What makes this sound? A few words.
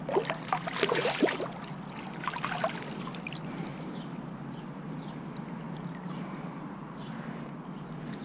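fish splashing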